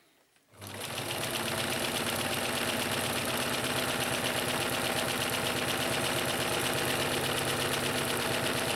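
1957 Necchi Supernova Automatica electric sewing machine starting up about half a second in and then running fast and steady, stitching a zigzag seam through fabric.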